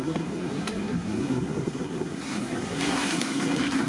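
Car engine running steadily, heard from inside the cabin while driving slowly along a muddy, rutted dirt track, with small rattles and a brief rush of noise about three seconds in.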